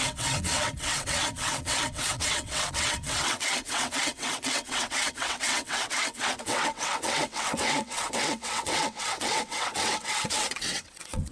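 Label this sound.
hand saw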